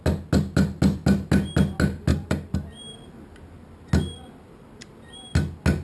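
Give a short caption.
A mallet striking a hand-held carving gouge to cut a small wooden carving clamped in a metal vise.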